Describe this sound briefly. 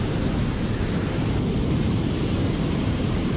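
Loud, steady rush of river water pouring over a dam spillway and churning past a wader's legs.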